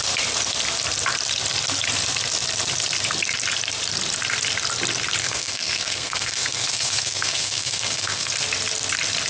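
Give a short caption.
Besan-battered fish pieces deep-frying in hot ghee in a kadhai: a steady sizzle full of small crackling pops.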